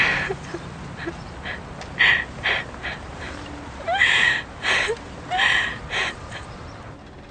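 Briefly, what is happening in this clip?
A young woman sobbing.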